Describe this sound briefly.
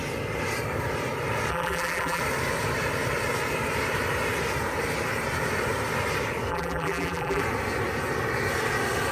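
Large flamethrower-style torch blasting a continuous jet of flame: a loud, steady rushing roar with a slowly wavering tone.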